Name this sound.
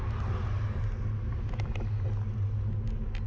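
wind noise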